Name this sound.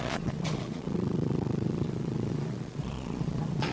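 cat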